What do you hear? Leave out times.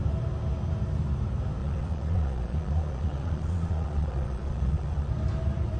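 Steady low roar of a glassblowing studio's furnaces and fans.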